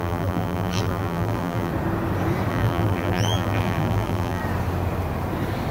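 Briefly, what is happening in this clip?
Birds calling.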